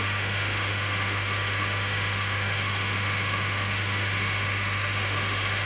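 Steady low electrical hum with a constant hiss over it, unchanging throughout: background equipment or room noise.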